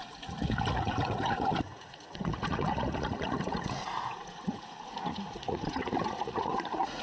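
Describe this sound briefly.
Scuba diver breathing through a regulator underwater.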